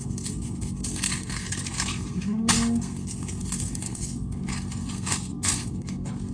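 Coarse salt being pinched from a bowl and sprinkled onto mackerel fillets lying on aluminium foil: light crackles and taps, with a couple of sharper foil crinkles about five seconds in as a fillet is handled. A steady low hum runs underneath.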